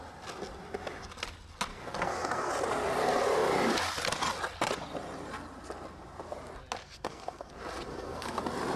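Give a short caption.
Skateboard wheels rolling over concrete, the rolling rising and falling, broken by several sharp clacks of the board and trucks popping and hitting the ground and ledges.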